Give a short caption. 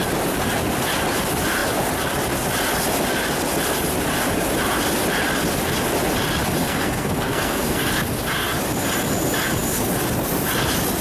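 Train hauled by steam locomotive 621 on the move: a steady loud rumble of running gear and wheels on rail.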